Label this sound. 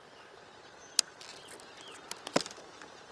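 bird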